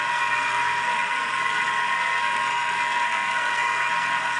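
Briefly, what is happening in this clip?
Milling machine spindle running steadily with a high motor whine while an end mill cuts an 8 mm-pitch helix into a plastic rod turned by a leadscrew-driven dividing head.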